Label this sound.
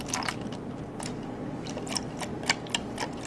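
pouring water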